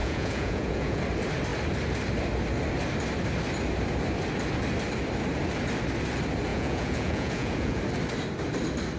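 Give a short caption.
An R188 subway train on the 7 line runs past close by on an elevated track: a steady, loud rumble of steel wheels on rail with clickety-clack over the rail joints.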